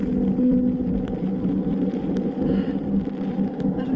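Wind rushing over the microphone in the rain, a steady rumble with a few sharp ticks scattered through it.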